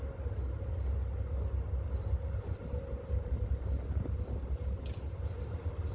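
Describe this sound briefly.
Amtrak GE Genesis diesel locomotives passing at low speed: a deep engine rumble that grows louder as they come near.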